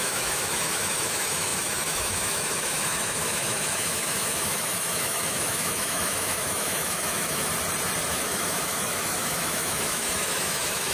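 Steady rushing hiss of a waterfall pouring into its plunge pool, even and unbroken.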